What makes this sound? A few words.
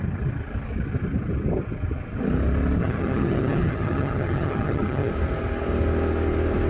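generator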